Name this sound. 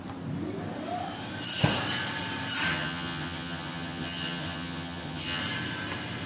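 knife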